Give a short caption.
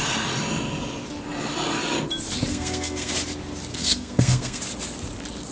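A wooden rolling pin rolling and knocking on tart dough on a wooden board.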